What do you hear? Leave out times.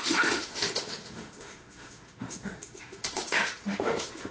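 A puppy and a large poodle at play, giving short, high yips and barks in bursts.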